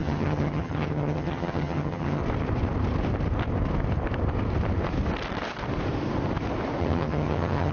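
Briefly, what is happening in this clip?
Steady wind noise over the microphone of a motorcycle riding at road speed, with the bike's engine running beneath it.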